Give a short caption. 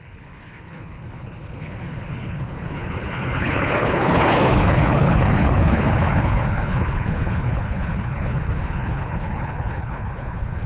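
Rockwell B-1B Lancer bomber taking off on afterburner.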